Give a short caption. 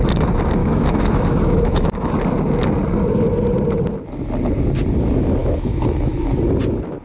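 Wind rushing over a bike-mounted camera's microphone while riding a road bike at speed, a loud, steady rumble with scattered sharp clicks.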